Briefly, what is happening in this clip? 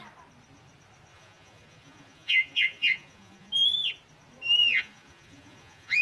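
Caged drongo calling.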